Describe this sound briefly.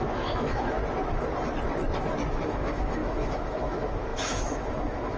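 Steady low engine and road rumble heard inside a moving truck's cab.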